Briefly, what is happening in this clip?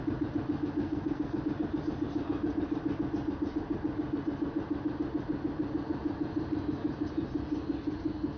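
MVB NGT8D tram standing with its onboard equipment running in a steady hum.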